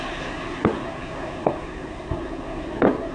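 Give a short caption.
Fireworks shells bursting in the sky: about ten sharp bangs at uneven intervals, some in quick pairs, each with a short echo, over a faint steady background hiss.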